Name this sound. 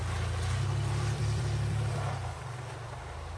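ice scraper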